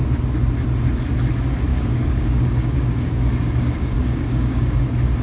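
Steady low hum, as of a motor or engine running in the background, holding level throughout; the stirring of the epoxy adds no distinct sound.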